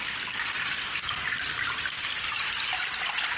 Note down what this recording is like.
A small waterstream in an abandoned iron mine and far reverberation of our discussions.